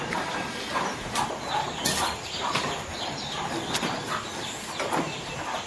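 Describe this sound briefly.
Wood fire crackling and snapping in a hearth as sticks are pushed into it.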